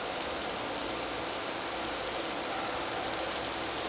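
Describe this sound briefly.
Butter and onions sizzling steadily in a frying pan.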